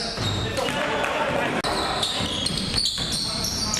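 Basketball bouncing on a hardwood gym floor during play, with players' voices around it.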